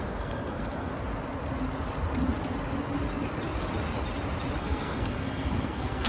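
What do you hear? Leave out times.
Bicycle riding along a paved trail: steady tyre rumble and wind on the microphone, with occasional sharp clicks.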